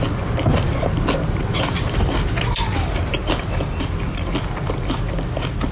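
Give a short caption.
A man chewing mouthfuls of raw Napa cabbage wrapped around spicy raw salmon salad, with irregular crisp crunches and wet mouth clicks.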